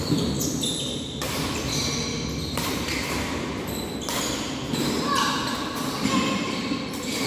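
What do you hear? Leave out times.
Badminton rally on a wooden indoor court.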